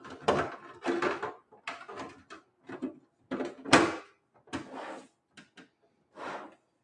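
Side panel of a desktop computer case being fitted and slid along the tower: a series of short scrapes and knocks, with one sharp clunk about three and a half seconds in.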